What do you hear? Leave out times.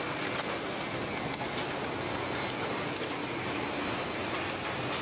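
Machinery of a PET bottle washing line running: a steady, even mechanical noise with scattered light clicks and rattles.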